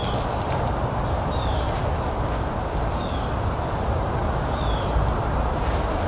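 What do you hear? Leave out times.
Steady low outdoor background hum.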